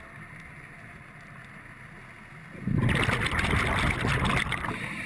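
Scuba diver exhaling through a regulator underwater: faint hiss for about three seconds, then a loud burst of bubbling lasting nearly two seconds that tails off.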